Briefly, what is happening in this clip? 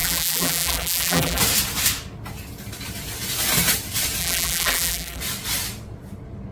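Aluminium foil crinkling as it is pulled and pressed over a roasting pan to cover the chicken.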